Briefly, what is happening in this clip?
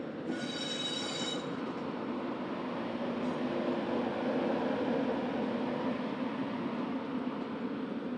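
A Class 91 electric locomotive and its coaches run past over curved track, a steady rolling rumble and hum with the wheels squealing against the rails in repeated high-pitched bursts.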